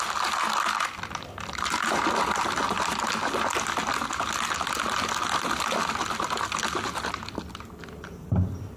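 Ice cubes rattling inside a plastic shaker bottle of shake mix shaken hard by hand, with a short break about a second in. The shaking dies down near the end, followed by a single thump.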